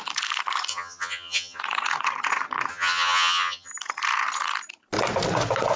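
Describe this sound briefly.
Wooden spatula stirring and scraping a thick finger-millet (ragi) dough in a stainless steel pot, in irregular rubbing strokes with small clicks of wood on metal.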